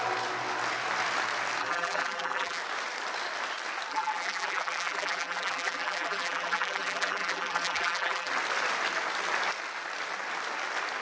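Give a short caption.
Audience applauding steadily.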